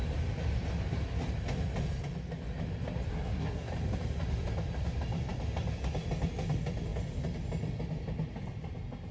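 Freight train of covered hopper cars rolling past with a steady low rumble and irregular clicking and clacking of steel wheels on the rails. The rumble goes on after the last car has gone by, as the train moves away. A single sharp knock sounds near the end.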